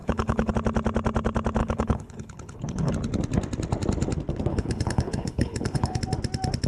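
Paintball marker firing rapid strings of shots, about a dozen a second, with a steady low hum under the first string. After a short lull about one and a half seconds in, the firing resumes, denser and less even.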